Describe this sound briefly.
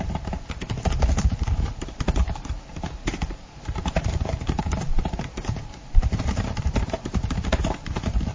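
Typing on a computer keyboard: irregular runs of key clicks broken by short pauses.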